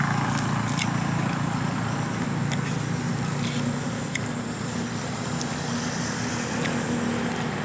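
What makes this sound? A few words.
insects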